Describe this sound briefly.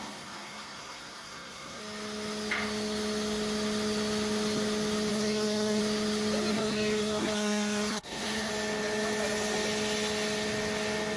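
Electric wood lathe spinning a large wooden log while a turning chisel cuts into it: a steady motor hum under the hiss and scrape of the cut.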